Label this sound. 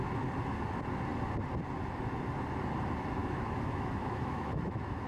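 car interior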